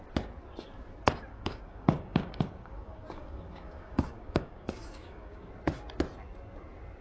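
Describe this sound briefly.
A series of sharp, irregular knocks or taps, many coming in quick pairs, over faint background voices.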